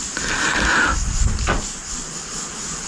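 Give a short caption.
Dry leaves and twigs rustling and crackling in irregular bursts, with a couple of soft thumps, over a steady high insect drone.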